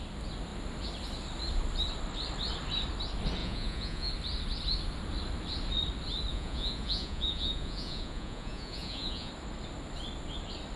東清村, Koto island - Birds singing
Birds singing, sound of the waves